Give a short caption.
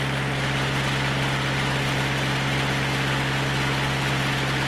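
Wood-Mizer portable sawmill's engine running steadily.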